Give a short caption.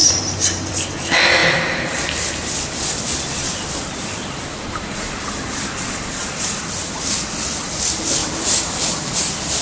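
A bag of citrine crystals shaken close to the microphone.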